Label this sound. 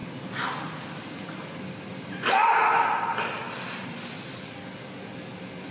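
barbell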